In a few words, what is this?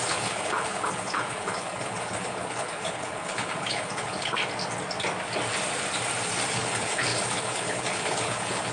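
frying garlic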